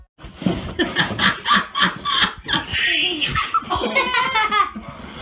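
Hearty belly laughter: a quick run of 'ha-ha' bursts starting about half a second in, then higher-pitched laughing.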